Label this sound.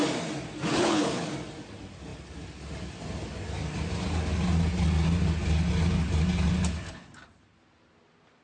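car engine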